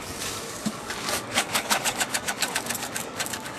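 A sharp knock right at the start, then a fast rattle of dry cornflakes being shaken out of a plastic container, several crisp clicks a second.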